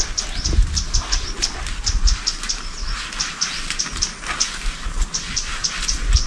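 A small creature chirping: short, high, slightly falling chirps, about four a second, keep repeating over a low rumble. A dull low thump comes near the end.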